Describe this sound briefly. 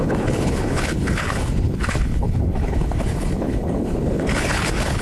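Wind buffeting the microphone of a skier moving downhill, a loud, steady rumble, with the hiss of skis sliding on packed snow swelling a few times.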